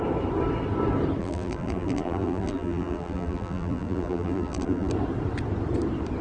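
Steady low outdoor rumble, with a few faint short ticks scattered through it.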